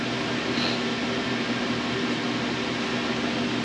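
Steady mechanical hum with a couple of low, steady tones running under it, like an appliance or ventilation unit in the room.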